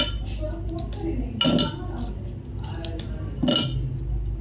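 Oreo biscuits being broken by hand and the pieces dropped into a plastic grinder jar: two sharp clinks about two seconds apart, with fainter clicks and crackling between.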